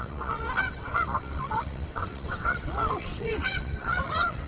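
A flock of Canada geese honking, many short calls overlapping throughout, over a steady low rumble.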